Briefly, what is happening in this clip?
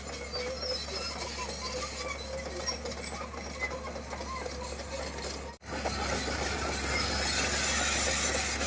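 JCB JS205 tracked excavator travelling: its steel tracks clank and squeal over the steady running of the diesel engine.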